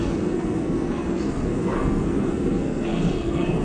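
Steady low rumble of a Seoul Subway Line 5 train running, heard inside the passenger car. An on-board PA announcement voice plays faintly over it.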